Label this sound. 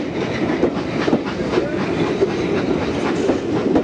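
train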